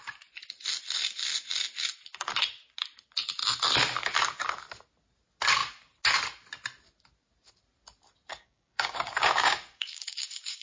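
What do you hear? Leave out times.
Plastic toy fruit and vegetable pieces joined with velcro being handled and pulled apart: rasping velcro tears mixed with plastic clicks and knocks, coming in irregular bursts with short pauses between.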